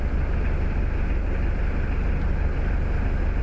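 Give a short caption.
Car heater blower fan running at high speed: a loud, steady rush of air with a low rumble.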